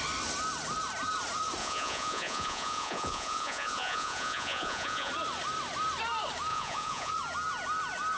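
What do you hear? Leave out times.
Police car sirens.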